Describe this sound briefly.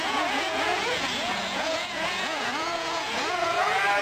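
Several radio-controlled off-road buggies running laps on a dirt track, their motors whining up and down in pitch as they speed up and slow through the turns, with voices mixed in.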